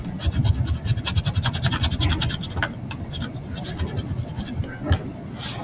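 Red wax crayon scribbling on a paper plate: a quick, even run of short back-and-forth strokes for the first three seconds, then fewer, scattered strokes.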